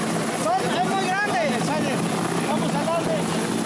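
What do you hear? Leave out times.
A steady mechanical drone with a low hum runs throughout.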